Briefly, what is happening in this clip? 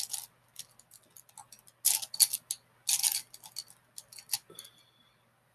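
Makeup products being handled on a table: small plastic clicks and taps of compacts and brushes, in irregular clusters with short pauses between.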